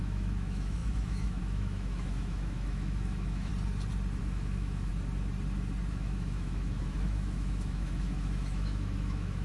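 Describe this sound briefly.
Cat 930H wheel loader's diesel engine running steadily, heard from inside the cab.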